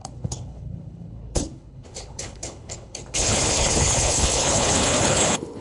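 A series of sharp hammer blows on a steel rod for the motorcycle's brake pedal. About three seconds in, an angle grinder bites into metal with a loud, harsh noise for about two seconds, then cuts off suddenly.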